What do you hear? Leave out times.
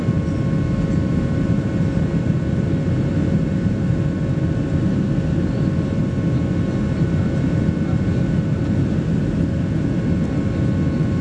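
Steady jet engine and airflow noise inside the cabin of a Boeing 737 Next Generation climbing after takeoff. A constant low noise with a few faint steady whining tones from its CFM56-7B turbofans.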